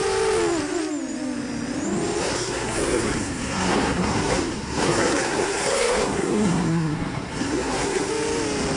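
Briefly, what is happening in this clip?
Drone's electric motors and propellers whining, heard from its onboard camera, the pitch rising and falling constantly as the throttle changes.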